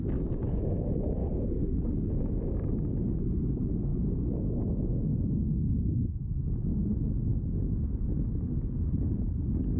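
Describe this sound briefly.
Wind rushing over an action camera's microphone in tandem paraglider flight: loud, steady buffeting that keeps up throughout.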